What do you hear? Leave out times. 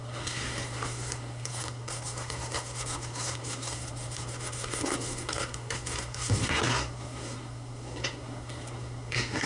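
A cloth rubbing briskly back and forth over the metal case of a Sony Walkman WM10 cassette player, polishing it, with two sharp knocks as the player is handled. A steady low hum runs underneath.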